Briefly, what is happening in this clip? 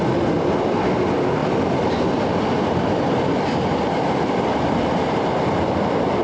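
Kita-Osaka Kyuko 8000 series subway train, with Toshiba IGBT-VVVF inverter control, pulling away from the platform.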